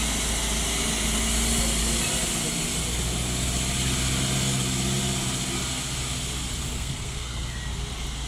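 Minibus engine running as the vehicle pulls slowly past, a steady low drone that is loudest about two seconds in and then slowly fades.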